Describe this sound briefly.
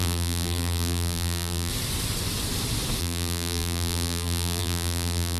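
Ornamental fountain splashing steadily: small upward water jets falling back into the pool and water spilling over a ledge, with a low rumble underneath.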